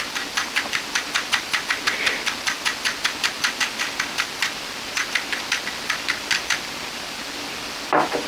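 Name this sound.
chopsticks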